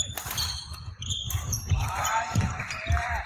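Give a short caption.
Badminton doubles rally on a wooden indoor court. Players' footsteps and sneaker squeaks on the floor, with a few sharp racket hits on the shuttlecock.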